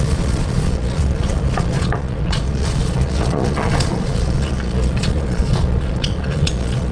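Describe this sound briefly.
Close-up eating sounds of a person chewing pork and potato with her mouth closed.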